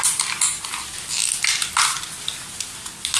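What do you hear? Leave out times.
Hands and a screwdriver working at the terminals of a plastic single-phase RCCB while rewiring it: quiet, irregular clusters of small clicks, scrapes and rustles of wire.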